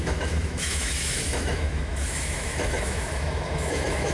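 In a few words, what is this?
freight train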